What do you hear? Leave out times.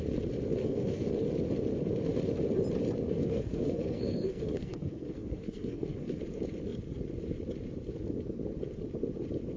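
Wind buffeting the microphone of a camera riding on an ascending high-altitude balloon payload.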